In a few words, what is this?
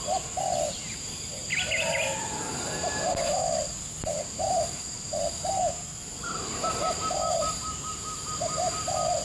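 dove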